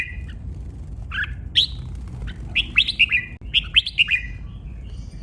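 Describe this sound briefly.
Red-whiskered bulbul singing: bright phrases of several quick whistled notes, coming in short bursts with brief pauses between them.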